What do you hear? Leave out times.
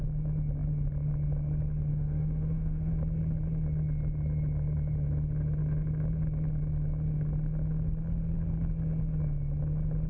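Kawasaki Brute Force ATV engine running steadily under way on a dirt trail, its pitch easing up and down a little a few times as the throttle changes.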